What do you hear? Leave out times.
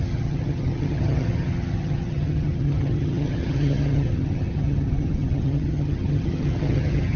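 Steady road and engine rumble of a moving vehicle in traffic, heard from the vehicle itself.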